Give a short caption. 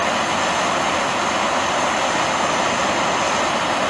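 Handheld propane torch burning with a steady roar while heating a small steel carving burr red-hot.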